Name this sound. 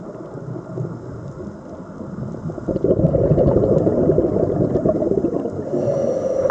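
scuba bubbles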